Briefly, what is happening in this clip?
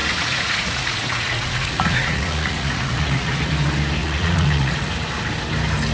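Mojarra fish frying in hot oil: a steady crackling sizzle, under a low steady hum.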